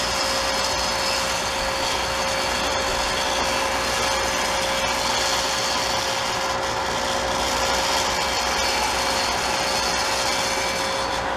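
WoodTek dual drum sander running steadily, a loud even machine noise with a constant hum.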